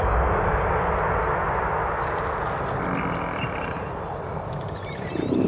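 African buffalo herd moving through dry grass: a steady rustling, trampling noise that slowly fades. A short, low animal call comes near the end, and faint bird chirps sound in the background.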